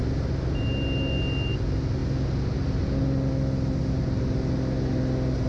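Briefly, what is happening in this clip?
Cessna Turbo 210's turbocharged six-cylinder engine and propeller running steadily at climb power, heard inside the cabin.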